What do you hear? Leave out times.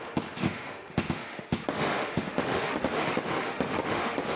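A consumer fireworks barrage firing. For the first two-thirds, many overlapping high whistles, each falling in pitch, run over rapid pops and bangs.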